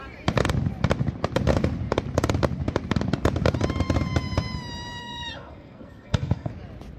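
Aerial fireworks shells bursting and crackling in quick succession, a dense run of bangs for several seconds, then one more sharp report near the end.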